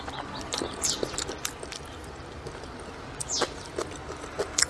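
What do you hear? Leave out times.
Close-up eating sounds: saucy noodles slurped in and chewed, with many short wet lip smacks and mouth clicks.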